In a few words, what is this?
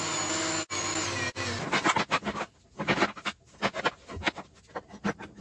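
wooden boards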